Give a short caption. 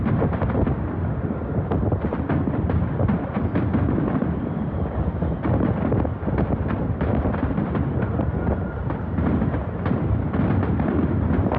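An aerial fireworks display: a continuous barrage of bangs and crackling bursts as many shells go off in quick succession.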